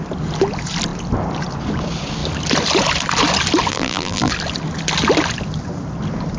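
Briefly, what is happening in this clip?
Water splashing and sloshing around a kayak.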